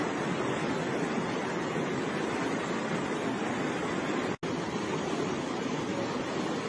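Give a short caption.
Fast floodwater rushing and churning through a street, a steady rushing noise.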